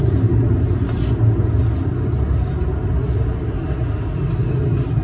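Steady low background rumble, with no distinct events.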